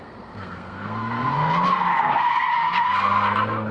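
BMW E36 325tds's 2.5-litre turbodiesel straight-six revving up and down as the car slides sideways in a drift. About a second in, the tyres start squealing, the loudest sound, and keep on for about three seconds.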